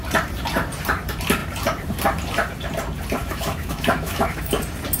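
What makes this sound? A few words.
dog claws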